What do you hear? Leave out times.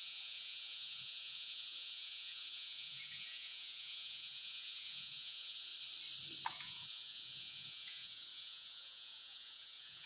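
Steady, high-pitched chorus of insects such as crickets or katydids, unbroken throughout.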